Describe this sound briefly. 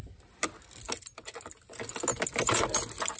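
Car keys jangling and clicking as a key goes into the ignition and is turned.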